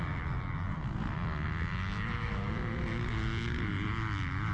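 Motocross dirt bike engines running and revving, their pitch slowly rising and falling, under a steady rush of noise.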